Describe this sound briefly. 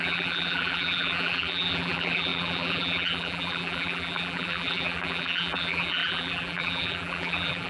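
Crickets chirping in a steady, evenly pulsed rhythm.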